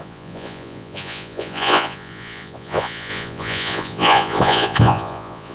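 Steel pushrods in an Allis-Chalmers C engine block clicking and knocking in their lifter sockets as they are lubed and worked into place: a few short clicks, with the loudest knock about five seconds in.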